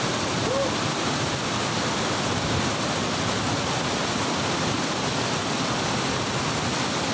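Waterfall: the steady, even rush of falling water pouring into a plunge pool.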